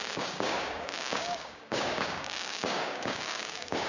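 Consumer aerial fireworks going off overhead: a series of sharp bangs, about one every second, each followed by a hissing crackle.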